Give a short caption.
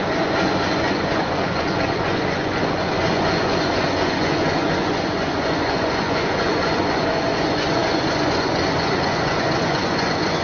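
Diesel engine of an Alco WDS-6AD shunting locomotive running steadily at close range, with a constant high whine over the engine sound.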